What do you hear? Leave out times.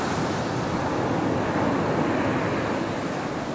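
Ocean surf breaking and washing up a sandy beach, swelling and fading with each wave.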